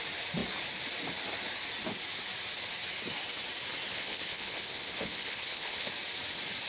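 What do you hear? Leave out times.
Steady hiss of compressed air leaking from a pressurized PVC-pipe paintball grenade fill station, mainly at its cap, with a few faint knocks as the brass fittings are handled.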